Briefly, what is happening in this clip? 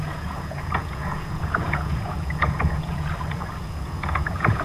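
Paddling a Perception Pescador 12 kayak on calm river water: paddle blades dipping and dripping, with irregular small splashes and ticks over a steady low rumble.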